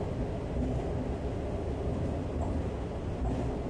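Shanghai Metro Line 4 subway car running, heard from inside the carriage: a steady low rumble of wheels on track, with two heavier thumps, about half a second in and near the end.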